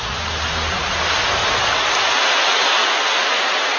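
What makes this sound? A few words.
water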